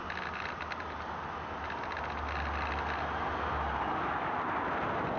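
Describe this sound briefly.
T-28 model airplane's motor and propeller droning in flight, growing steadily louder as the plane comes lower and closer.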